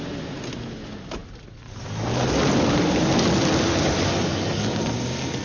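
Toyota pickup truck accelerating away over loose gravel: the engine note rises, dips briefly about a second in, then gets louder under a rush of tyres crunching on gravel.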